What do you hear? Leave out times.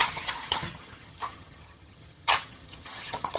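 A kitten scrabbling and pouncing on a laminate floor as it plays with a small toy: faint, irregular scrapes and taps of paws and claws, coming in quick clusters.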